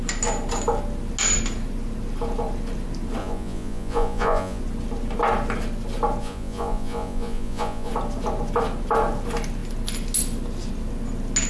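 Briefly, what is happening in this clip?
Steel gib strip being worked loose and slid off a lathe carriage: irregular light metallic taps and clinks.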